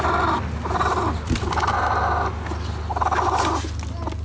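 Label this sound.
chicken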